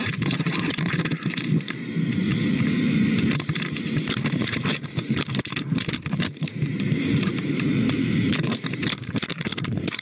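Muffled rushing water noise picked up by a GoPro in its waterproof housing underwater, with many short knocks and clicks against the housing.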